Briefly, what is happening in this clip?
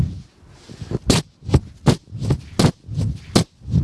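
Footsteps of a person running across snow-covered ice, heard close.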